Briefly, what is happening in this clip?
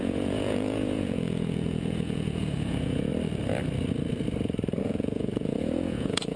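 Dirt bike engine under racing throttle, heard from the rider's helmet.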